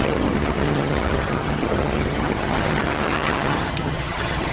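Sea water rushing and washing along a sailboat under way on the open ocean, swelling and easing in surges. From about three seconds in, wind buffets the microphone with a low rumble.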